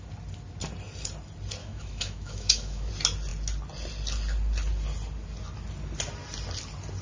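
Close-miked eating: irregular sharp, wet clicks and smacks of chewing, and a hand mixing and scooping chicken fried rice on a plate. A low steady hum runs underneath.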